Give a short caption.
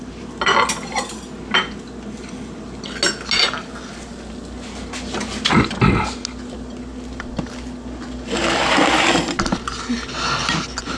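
Kitchen dishes and utensils being handled on a counter: scattered short clinks and knocks.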